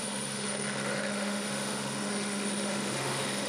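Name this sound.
helicopter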